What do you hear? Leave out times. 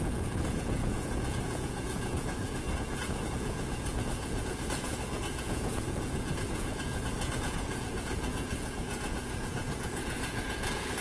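A narrow-gauge rail vehicle rolling steadily along the track: a continuous rumble of wheels on rails with scattered clicks at the rail joints and a steady high whine running through it.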